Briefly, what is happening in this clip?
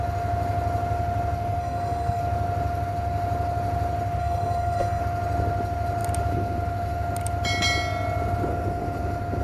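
Abra water taxi's inboard engine running steadily, heard on board as a low drone with a steady whine over it.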